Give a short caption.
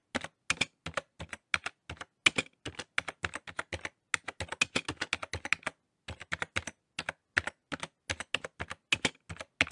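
Rapid keypress clicks of typing on a phone's on-screen keyboard, coming in dense runs broken by a few short pauses.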